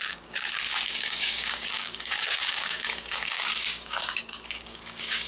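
Small clear plastic bags of diamond painting drills crinkling and rustling irregularly as they are handled and laid out.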